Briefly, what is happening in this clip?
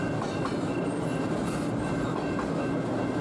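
Double-stack intermodal freight cars rolling steadily past at a grade crossing, a continuous rumble of steel wheels on rail with frequent sharp clicks as the wheels pass over joints, and a thin steady high tone running underneath.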